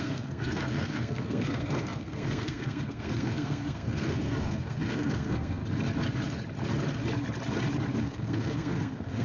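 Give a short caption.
Top-load washing machine agitating a load of jeans in water: a steady low churning and sloshing of water and wet denim in the tub.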